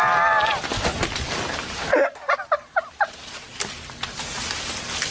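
A man's drawn-out yell, then a sharp crack about one and a half seconds in, followed by a few short snaps and the rustling of leafy tree branches.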